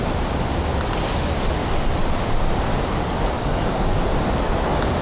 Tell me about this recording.
Wind in the grass at the shore of the rapids Husån where it flows out in the lake Inre Lemesjön. Cracking sounds from the nearby birch and some bird.In 2 km distance the bells of Trehörningsjö kyrka is playing. The recording was taking place during the soundwalk on the World Listening Day, 18th july 2010 - "Ljudvandring i Trehörningsjö".